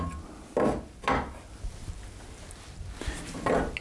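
A spirit level knocking against wooden benchwork framing as it is handled and lifted off: about four short, sharp knocks spread across a few seconds.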